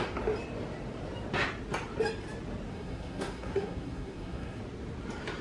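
A hand-squeezed caulking gun clicking as its trigger is worked to push out a bead of construction adhesive: a handful of light metallic clicks spaced irregularly over a few seconds, over a quiet room.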